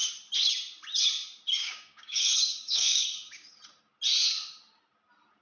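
Baby monkey giving a run of about eight short, harsh, high-pitched squeals over about five seconds while being bottle-fed milk.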